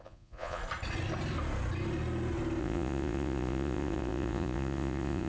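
2009 Mercury 9.9 HP four-stroke outboard pull-started with the choke on, out of gear at about quarter throttle: it catches about half a second in and keeps running steadily, now that its rebuilt fuel pump is feeding it fuel.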